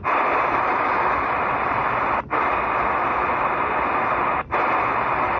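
Steady shortwave static hiss from a Tecsun PL-330 receiver's speaker, tuned to a weak, near-empty frequency. The hiss cuts out briefly four times, the last as the radio steps to the next stored channel.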